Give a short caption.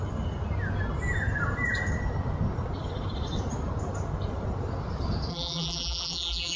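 Outdoor ambience with birds calling.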